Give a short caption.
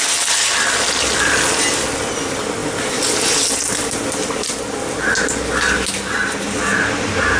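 Pappadam frying in hot coconut oil.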